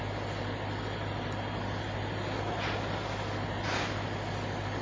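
Steady low background hum, with two faint brushes about three and four seconds in as hands move over fabric on the table.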